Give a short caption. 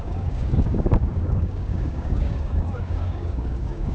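Wind rumbling on the camcorder microphone, with indistinct voices in the background and a few irregular knocks.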